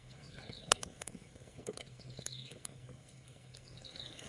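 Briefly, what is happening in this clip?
Water poured and splashing over a raw animal heart as hands rinse and squeeze it, with wet handling sounds.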